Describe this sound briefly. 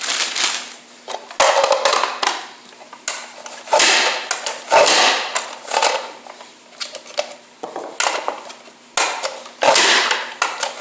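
A plastic push-through vegetable chopper pressed down again and again, its grid of blades cutting carrots into batons.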